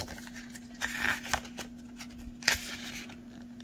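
Pages of a small paper tarot guidebook being turned and handled, a few short rustles, the sharpest a little past the middle. A steady faint low hum runs underneath.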